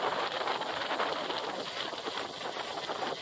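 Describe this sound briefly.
Motorbike running along a road, its engine and the rush of wind over the microphone making a steady noise.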